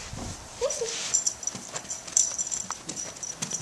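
Toy poodle giving one short whine about a second in, with light clicks and taps around it as she begs on her hind legs.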